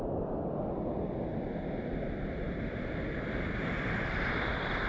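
Breaking surf and whitewater foaming around the microphone in shallow water, with wind rumbling on the microphone. The fizz of the foam grows louder about three seconds in as a broken wave washes past.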